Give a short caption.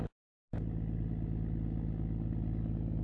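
Towing fishing boat's engine running steadily with a constant low hum as it pulls a capsized boat on tow ropes.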